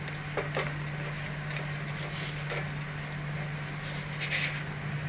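A steady low hum, with a few faint scrapes and taps of a plastic spatula working a dosa on a nonstick tawa, and a sharp knock at the very end.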